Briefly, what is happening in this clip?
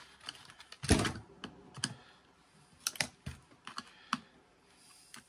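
Irregular plastic clicks and clacks of hand tools working on a laptop's plastic case and parts during disassembly.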